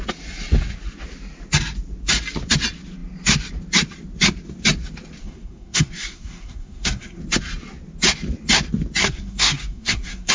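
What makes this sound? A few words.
shovel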